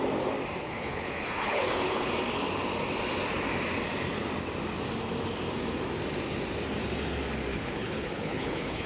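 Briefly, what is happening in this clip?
Floatplane's propeller engine running loud and steady as the plane skims across the water.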